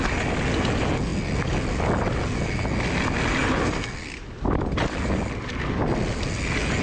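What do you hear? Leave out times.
Wind buffeting the microphone, mixed with the rolling noise of a mountain bike running fast down a downhill trail. It is a steady rushing noise that dips briefly several times.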